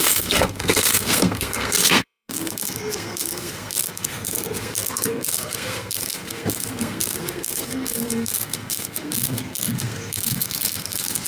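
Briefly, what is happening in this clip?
Slime being squeezed, pressed and poked by hand, making strings of short crackling and squishing sounds in bursts.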